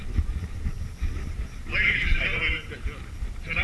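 Low wind rumble and handling noise on a body-worn camera's microphone, with a distant, thin-sounding voice coming in about halfway through and again near the end.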